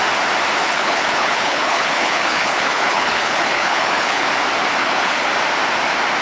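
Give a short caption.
Shell Falls, a large waterfall plunging through a rock canyon, rushing as one steady, even wash of water noise; the falls are running high with spring snowmelt.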